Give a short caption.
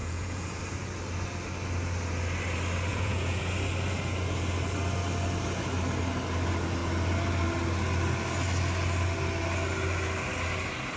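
Loaded Ashok Leyland tipper lorry's diesel engine running steadily as the truck drives past and pulls away, its engine note shifting a few times.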